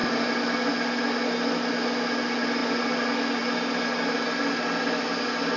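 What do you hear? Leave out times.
Grizzly vertical milling machine running.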